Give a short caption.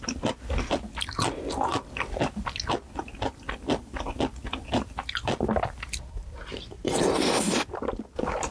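Close-miked chewing of a mouthful of spicy malatang: rapid wet mouth clicks and smacks with some crunching, going on throughout.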